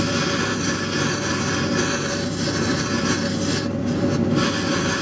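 Small benchtop wood lathe running with a steady hum while sandpaper is held against the spinning wooden handle, giving a continuous hissing rub of sanding. The sanding hiss drops out briefly about four seconds in and then resumes.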